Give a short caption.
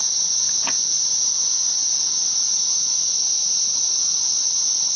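Periodical cicadas buzzing, one steady high-pitched drone, with scattered sharp clicks.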